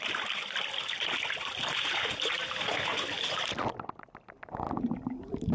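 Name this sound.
water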